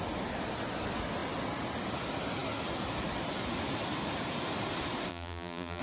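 Aguasabon Falls, a tall waterfall dropping into a rock gorge, rushing with a steady, unbroken noise.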